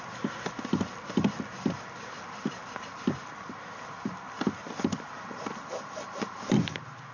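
Irregular knocks and taps of a Cole Haan leather dress shoe pumping a car's accelerator pedal, with one loud thump near the end.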